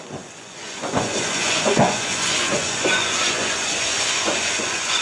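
Fireless steam locomotive moving slowly, hissing steam, with a few irregular knocks and clanks, the loudest about two seconds in.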